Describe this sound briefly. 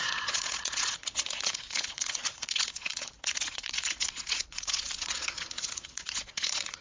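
Paper sticker-flake packaging being torn and crinkled open by hand: rapid crackling and rustling throughout.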